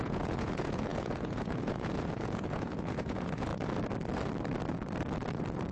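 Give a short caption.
Steady engine and tyre noise of a car driving at speed, heard from inside the cabin, with wind rushing over the microphone.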